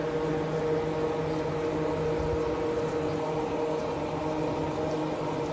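Broth in a large wok boiling hard, over a steady, even machine hum.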